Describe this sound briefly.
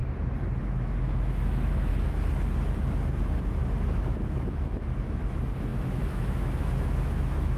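Wind rumbling on the microphone aboard a moving ferry, over a steady low hum from the ship's engines and the rush of sea water past the hull.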